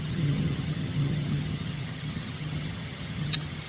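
Rolling thunder: a low rumble that swells about a quarter second in and slowly fades over the next few seconds.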